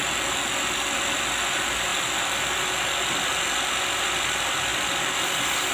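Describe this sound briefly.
Steady background hum and hiss that holds at an even level with no distinct events, under a faint, thin, high steady tone.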